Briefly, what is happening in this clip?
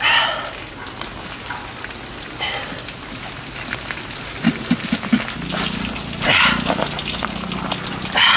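Fish and bamboo shoots frying in a large iron wok, a steady sizzle, with a metal spatula clicking and scraping against the pan as they are stirred.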